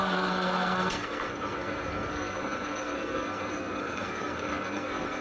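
Metal lathe running on a power-fed threading pass, a ten-thou cut on a 4 TPI multi-start thread, with the carriage driven along by the leadscrew. It opens with a click and a louder stretch of about a second with a steady low hum, then settles into even machine running.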